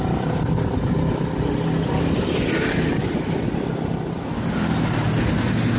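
Wind and road noise from riding a bicycle along a paved road, a steady rumble, with a motor vehicle passing about three seconds in.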